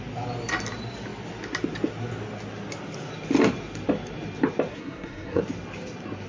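Scattered light clicks and knocks of metal parts being worked by hand as an oil seal is fitted over the shaft in a pump motor's end cover, the loudest knock a little past halfway.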